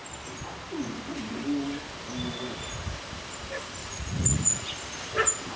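Wild birds calling: a few low, wavering notes about a second in, with short high chirps throughout and a sharp click near the end.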